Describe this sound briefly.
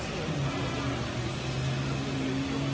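Oscillating-knife CNC cutting machine running while it cuts aramid (Kevlar) fabric.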